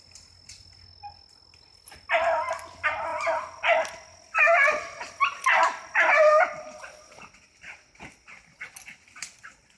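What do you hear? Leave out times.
Beagle hounds baying on a rabbit's trail, giving tongue in three spells of quick, repeated barks separated by quiet gaps.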